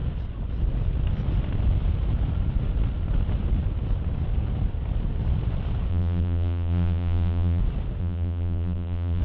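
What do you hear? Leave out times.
Wind rushing over the microphone of an FPV camera on a model plane in flight, a loud steady rumble with a few brief swells, mixed with the plane's propeller noise.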